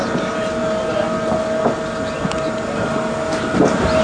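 A steady machine hum holding several even tones, with a few sharp knocks about two seconds apart.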